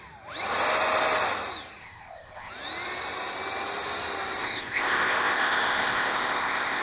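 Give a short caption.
A 64 mm electric ducted fan (XFly 2840 motor, 3200 kV, on 4S) in a foam-board RC jet, run up on the ground with a rushing whine that sounds like a leaf blower.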